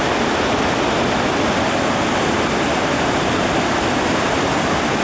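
Rushing whitewater pouring over rocks: a loud, steady, unbroken rush of water noise.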